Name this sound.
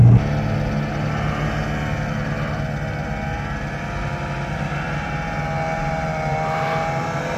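snowmobile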